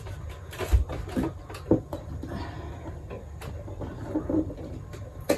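A thin PVC wall panel being pressed onto the wall by hand: scattered soft knocks and plastic rustling, the sharpest knocks about one and two seconds in and again near the end.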